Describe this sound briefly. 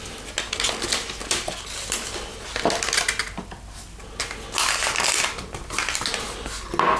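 Brown paper crinkling and rustling in short bursts, with quieter gaps, as it is folded and pressed around a small wooden block.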